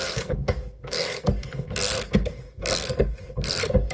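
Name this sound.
ratchet wrench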